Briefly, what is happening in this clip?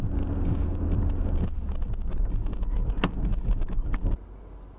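Car interior noise picked up by a dashcam: a loud low rumble of engine and tyres on the road.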